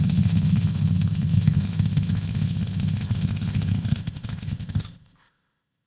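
Honda Shadow Ace V-twin engine, running on a single carburettor, idling with an even pulse. It turns uneven near the end and stops about five seconds in.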